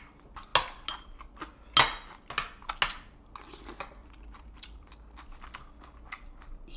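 A person eating raw oysters: a metal spoon clicks and clinks against dishes, the loudest knocks between about a half and three and a half seconds in, with chewing sounds between them.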